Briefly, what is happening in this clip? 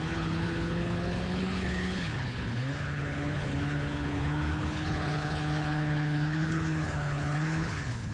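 1975 Arctic Cat Panther 440 snowmobile's two-stroke engine running under way through deep snow. Its pitch holds mostly steady with one brief dip.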